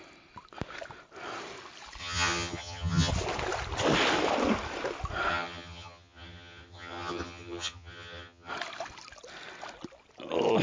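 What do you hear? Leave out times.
Shallow water sloshing and swishing around a person's legs as he wades, in uneven surges with a few louder splashes.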